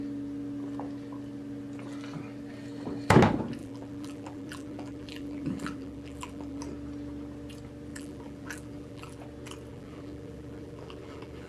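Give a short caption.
Close-miked chewing and mouth sounds of a person eating, with many small wet clicks over a steady low hum.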